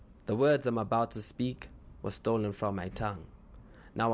The Book Cafe, Harare, Zimbabwe - Upmost, “Lost for Words…”
Ngonidzashe Tapiwa aka Upmost, “Lost for Words…”
some were broadcast in Petronella’s “Soul Tuesday” Joy FM Lusaka on 5 Dec 2012: